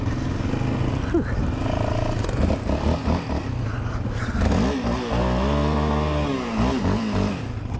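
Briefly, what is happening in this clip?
Yamaha Raptor 700R sport quad's single-cylinder engine running under throttle on a sandy trail, the revs rising and falling.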